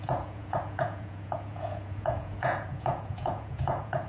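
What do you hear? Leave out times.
Kitchen knife slicing garlic cloves on a wooden cutting board: sharp taps of the blade on the board, coming in irregular runs with short pauses.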